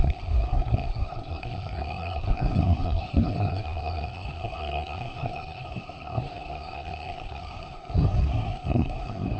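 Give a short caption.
Low, uneven rumbling with a steady machine hum underneath.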